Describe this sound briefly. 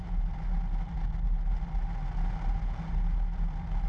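A 2013 Toyota FJ Cruiser's 4.0-litre V6 driving steadily along a snow-covered road, heard through a camera mounted outside the body: a low rumble of engine, tyres and passing air, with a steady mid-pitched hum above it.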